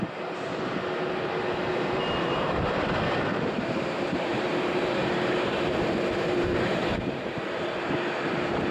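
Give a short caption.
Boeing 787-8's GEnx-1B turbofan engines running as the airliner rolls out along the runway after touchdown: a steady broad jet rush with a steady hum tone running through it.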